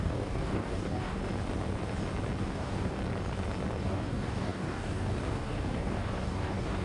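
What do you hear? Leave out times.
DJI Phantom 2 quadcopter's motors and propellers buzzing steadily while it hovers, heard close up from the camera it carries, with some wind noise on the microphone.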